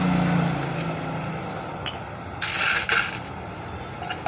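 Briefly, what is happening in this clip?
Scattered clicks and a few scrapes from a spring-powered hard-PVC Welrod MK II replica airsoft pistol being handled, over a steady low background rumble.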